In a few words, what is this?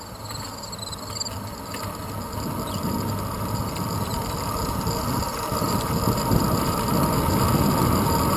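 bicycle ride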